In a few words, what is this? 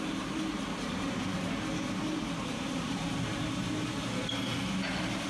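barbell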